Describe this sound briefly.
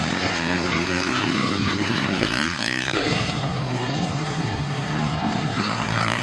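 Several motocross bikes' engines revving hard as riders accelerate through the track, their pitches rising and falling and overlapping.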